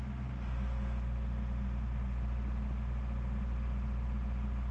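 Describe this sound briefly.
Diesel excavator engine idling steadily while it warms up, with a few light clicks.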